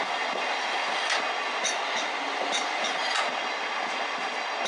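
Thameslink Class 700 electric train passing close by: a steady rushing of wheels on rail, with sharp clicks as the wheels run over the track, the loudest about a second and a half and three and a half seconds in.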